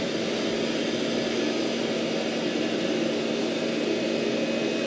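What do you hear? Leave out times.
Kirby upright vacuum with its carpet shampoo head attached, motor running steadily as it is pushed over the carpet to pull up more dirty sludge: a constant motor hum with a rushing airflow.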